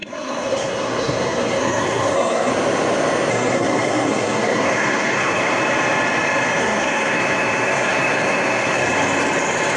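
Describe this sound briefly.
Boring/milling machine starts up, its spindle speeding up with a rising whine.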